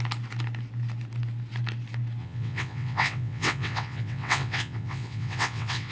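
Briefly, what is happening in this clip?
Pink plastic Pikmi Pops wrapper crinkling and crumpling in the hands as it is handled and opened, a busy run of crackles, over a steady low hum.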